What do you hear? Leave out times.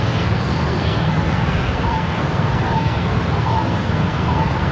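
Outdoor ambience of bird chirps and quick high trills over a steady background hiss.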